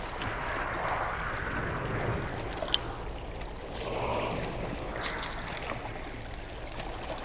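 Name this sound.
water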